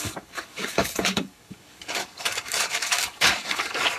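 Paper catalogue being handled: pages rustling and the booklet sliding over a cardboard box, in a string of short scrapes and taps, with one sharper click about three and a half seconds in.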